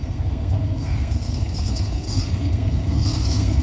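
Diesel-electric locomotive approaching with its passenger train: a steady low engine rumble that grows louder, with short hissing noises about two seconds in and again near the end.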